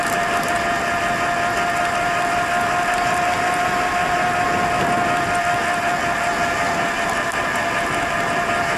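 Mountain bike rolling along a paved trail: a steady whirring hum with several held tones over a hiss.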